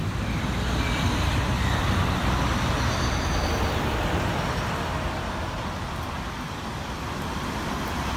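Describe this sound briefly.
Road traffic going by.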